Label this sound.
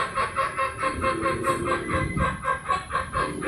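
chicken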